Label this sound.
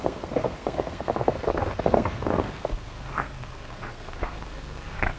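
footsteps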